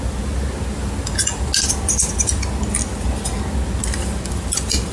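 Small clicks and light scrapes of a smartphone's plastic housing and parts being handled and pried with the fingers: a scatter of clicks in the middle and two sharper clicks near the end.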